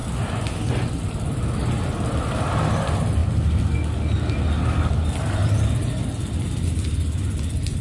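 Steady low rumble of riding along a brick-paved lane: bicycle tyres rolling over the paving blocks and wind on the microphone, with a faint rushing that swells and fades in the middle.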